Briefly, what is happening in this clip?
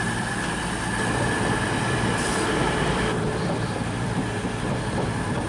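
CrossCountry Voyager diesel multiple unit moving slowly past along the platform, the underfloor diesel engines under each car droning as the carriages go by.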